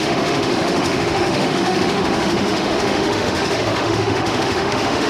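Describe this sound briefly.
Mine-train roller coaster cars running along the track, a steady loud rumbling clatter of wheels and track.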